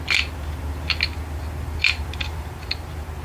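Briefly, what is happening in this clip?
Small clicks and taps of carburetor parts handled by hand while the float and float needle are fitted.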